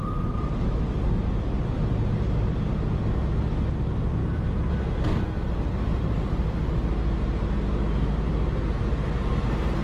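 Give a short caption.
Emergency vehicle siren on a city street.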